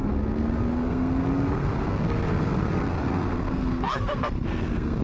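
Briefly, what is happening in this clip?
Aprilia Tuono V4 Factory's V4 engine pulling up through the revs under acceleration.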